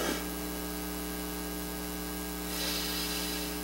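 Steady electrical mains hum with faint background hiss; a faint soft noise swells briefly about three seconds in.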